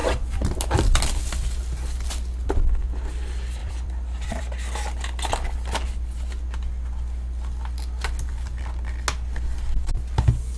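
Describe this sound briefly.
A cardboard trading-card box being opened by hand: scraping and tapping of the card stock as the seal is cut and the lid is lifted.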